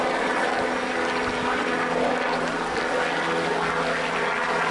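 Steady drone of a running engine: a low hum made of several unchanging tones over a faint hiss.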